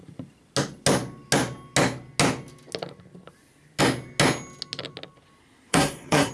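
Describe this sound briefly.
Small hammer tapping a metal mould to knock an epoxy-cast copper commutator shroud out of it: a dozen or so sharp metallic taps in irregular groups, each ringing briefly.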